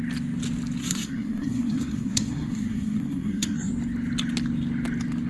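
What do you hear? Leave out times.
Scattered small clicks and handling noises of people eating over a steady low hum.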